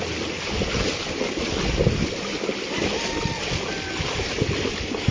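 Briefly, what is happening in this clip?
Wading footsteps splashing through shallow surf, with water sloshing around a plastic tub pulled through it and wind on the microphone.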